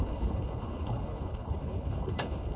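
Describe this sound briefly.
Water dripping in scattered small clicks over a low steady background.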